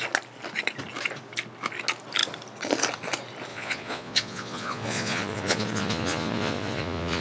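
Close-miked eating: forkfuls of chicken tender salad being bitten, crunched and chewed, with sharp clicks of a plastic fork in a plastic tray. A low steady hum sets in about halfway.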